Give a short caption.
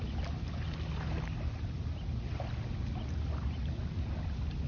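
Wind rumbling on the microphone over water lapping at a shallow lake edge, with many small clicks and splashes in the water.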